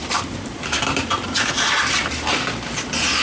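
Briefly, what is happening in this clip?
Mostly near silence.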